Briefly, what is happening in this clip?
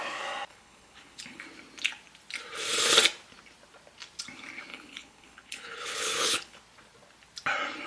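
Close-up eating sounds.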